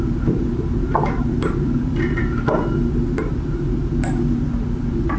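Light, irregular clicks and ticks, about seven, from the hot air gun's metal heater tube and handle parts being handled and worked loose at the wire connections. A steady low hum runs under them.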